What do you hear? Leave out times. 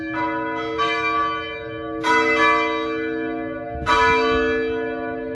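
Church bells ringing.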